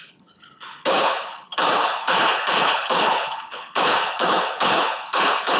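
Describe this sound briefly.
Cordless power tool running in a string of short bursts with a pulsing chatter.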